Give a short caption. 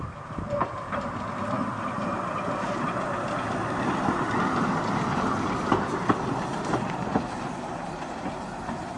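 Small 2 ft gauge steam locomotive running light while shunting: its wheels click over the rail joints and points.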